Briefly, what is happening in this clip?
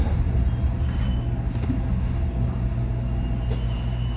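Rubber-tyred light metro train running on its guideway, heard from inside: a steady low rumble as it pulls away from the station.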